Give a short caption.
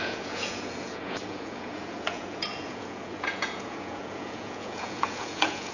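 Chopped vegetables frying in a pan on a gas burner, a steady sizzle under scattered clinks and knocks of the pan and utensils as they are stirred with a wooden spatula.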